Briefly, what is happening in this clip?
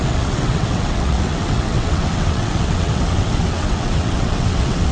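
Steady rush of a fast mountain stream tumbling over rocks as white water.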